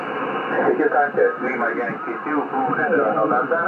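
Single-sideband voice received on the 20-metre amateur band through an Icom IC-756PRO2 transceiver: a contest station calling over steady band hiss, in narrow, telephone-like radio audio. A brief click right at the start.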